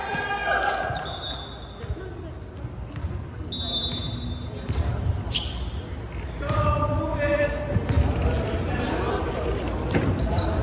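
A volleyball bouncing a few times on a hardwood gym floor, with short high squeaks and players' voices calling out, all echoing in a large hall.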